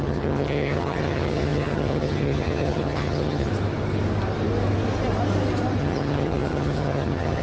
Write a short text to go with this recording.
Locals and tourists talking under the birds's cheep. The sound of the touristic buses in the background.